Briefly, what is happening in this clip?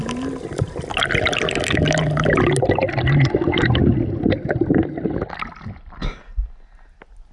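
Water gurgling and sloshing around a spearfisher's underwater camera.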